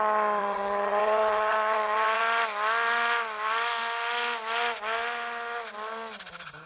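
Snowmobile engine held at high revs, with short dips in the throttle about once a second; near the end the revs fall away.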